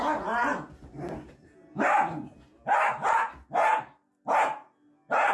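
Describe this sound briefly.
Miniature dachshund barking repeatedly.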